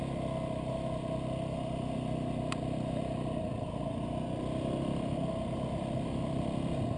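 Dirt bike engine running steadily at low speed as the bike rolls slowly over gravel.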